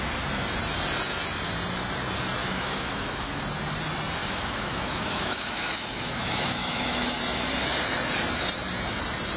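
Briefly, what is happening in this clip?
Road traffic going round a roundabout.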